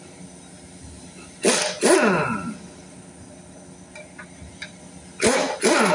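Pneumatic impact wrench running on an engine's oil pan bolts in two bursts, each a quick blip followed by about a second of running whose pitch falls as it winds down.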